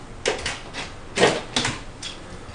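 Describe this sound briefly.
Thin wall paneling being pulled down by hand, giving scattered sharp knocks and cracks.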